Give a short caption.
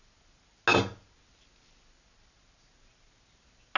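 Small brass kerosene lamp parts being handled.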